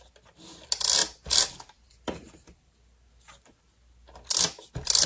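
Hands handling small scrapbooking supplies: a handful of short rustles and light clicks, which fit adhesive foam pieces and paper being picked up and fitted.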